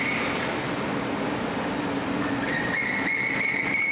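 Continuous sesame seed roasting machine running: a steady, loud mechanical rattle and hum. A high whine fades about half a second in and returns near the end.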